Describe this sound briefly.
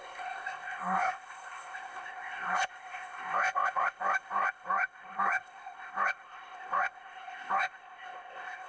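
Short-reed Canada goose call blown in fast runs of short, sharp clucks and honks to draw a flock into the decoys, over a flock of geese calling.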